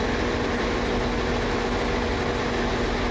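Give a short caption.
Diesel multiple units standing at the platform with their engines idling: a steady drone with a low hum.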